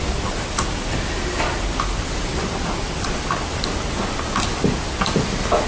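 Light metallic clicks and taps of bandsaw guide-assembly parts being handled and fitted together by hand, irregular and spaced out, with a few louder knocks about four and a half seconds in.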